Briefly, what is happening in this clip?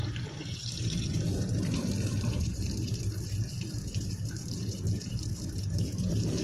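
Tap water running into a metal sink and splashing over the plastic parts of an electric HVLP paint sprayer as water-based paint is rinsed off them, with a few light knocks as the parts are handled.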